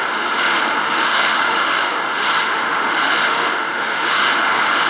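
Small dive boat under way at sea: a steady rush of wind and water against the hull, swelling in a hiss about once a second as it rides over the chop.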